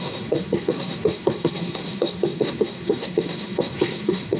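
Handwriting on paper: a run of short, light scratching strokes, about five a second, as a word is written out by hand.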